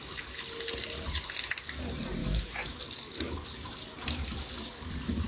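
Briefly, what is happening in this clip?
Cattle in a corral.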